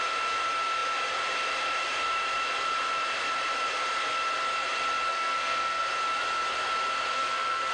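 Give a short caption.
Tilting vacuum mixing machine running its blending agitator and high-speed homogenizer.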